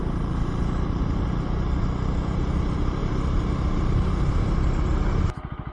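Husqvarna Svartpilen 401's single-cylinder engine running while the bike rides along at low speed. About five and a half seconds in, the sound cuts suddenly to the engine idling in neutral, a quieter steady pulsing.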